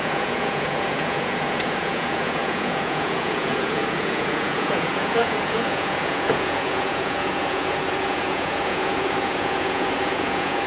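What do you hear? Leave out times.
Steady mechanical hum with a few fixed tones, like a room fan or air conditioner running, holding an even level throughout, with a couple of faint clicks.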